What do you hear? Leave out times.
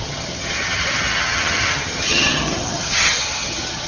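Large multi-cylinder natural-gas compressor engine hissing steadily.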